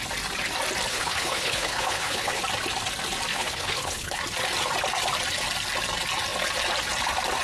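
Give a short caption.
Tap water pouring into a steel bowl of raw chicken pieces as they are washed and rubbed by hand, the water splashing and sloshing.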